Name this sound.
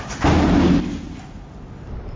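sledgehammer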